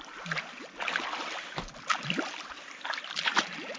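Light, scattered water splashes in shallow water from a hooked peacock bass thrashing at the bank and a person wading in after it.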